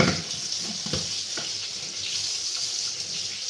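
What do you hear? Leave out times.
Kitchen tap running into a sink while dishes are washed by hand, with clinks and knocks of crockery and utensils.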